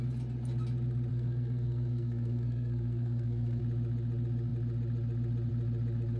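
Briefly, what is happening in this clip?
Dodge Charger Scat Pack's 392 Hemi 6.4-litre V8 exhaust: the engine fires up and settles into a steady idle.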